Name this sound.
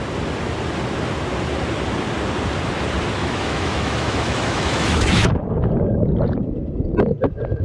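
river rapids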